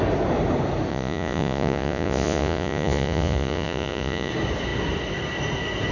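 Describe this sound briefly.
Toronto Rocket subway train pulling into the station.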